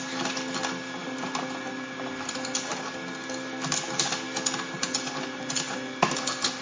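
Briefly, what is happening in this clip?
Metal clicks and clinks from a tubular box spanner working the check nut on a brush cutter's blade head as the nut is tightened anticlockwise. The clicks come irregularly over a steady low hum.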